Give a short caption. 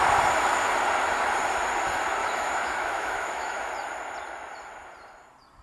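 Electric multiple-unit passenger train running away along the track.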